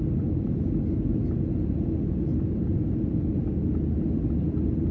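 Steady, loud low rumble of a Boeing 737 jet airliner in flight, heard inside the passenger cabin: engine and airflow noise.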